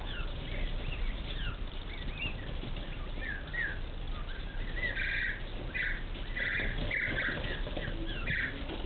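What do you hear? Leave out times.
A brood of young quail chicks and Showgirl chicks peeping: many short, high peeps, some in quick clusters, over a faint low hum.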